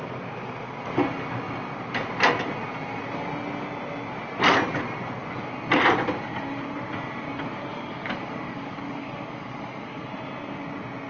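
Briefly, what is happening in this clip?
Komatsu PC120-5 hydraulic excavator running as its bucket digs out a palm stump: a steady engine drone with a hydraulic hum that comes and goes, broken by several sharp knocks from the bucket and its linkage.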